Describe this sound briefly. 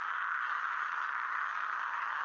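Isolated deathcore vocal stem.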